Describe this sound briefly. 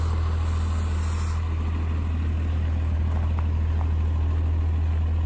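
1990 Blue Bird TC2000 school bus engine idling steadily with a low hum.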